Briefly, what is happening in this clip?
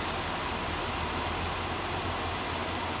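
Heavy rain pouring down onto pavement and a carport roof: a loud, steady hiss.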